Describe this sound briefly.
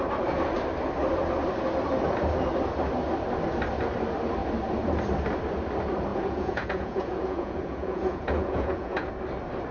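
Hankai Tramway Mo161-class tram, an old car with nose-suspended traction motors, running steadily along the track, heard from inside the car.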